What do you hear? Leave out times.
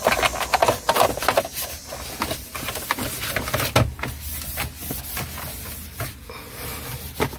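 A disinfecting wipe rubbing and scrubbing over a car's plastic center console, leather shift knob and dashboard trim.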